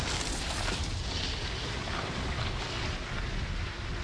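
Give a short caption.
Wind noise rumbling on a GoPro's microphone while skiing down a groomed piste.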